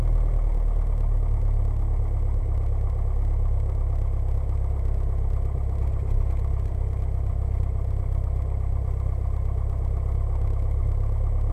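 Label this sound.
aircraft engine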